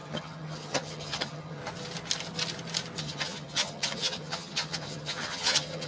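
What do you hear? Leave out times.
Silicone pastry brush spreading oil over a ridged disposable aluminium-foil grill tray.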